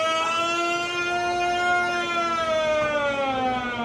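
Vekoma Boomerang coaster's lift drive whining as it hauls the train up the spike. One long, even tone rises slowly in pitch, peaks about halfway through, then falls away.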